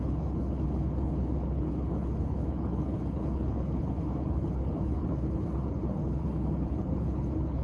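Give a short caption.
Boeing 737-700 cabin noise heard from a window seat beside the wing: the CFM56-7B turbofan engines and airflow make a steady, even low rumble.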